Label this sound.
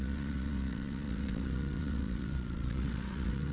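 cricket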